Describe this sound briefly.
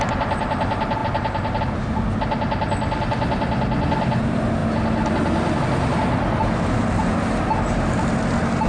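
Street traffic running steadily.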